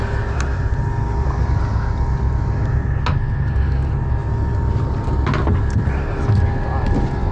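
Outboard engines idling, a steady low rumble with a hum, with a few sharp clicks scattered through.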